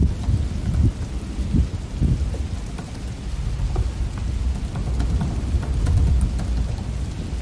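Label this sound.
rain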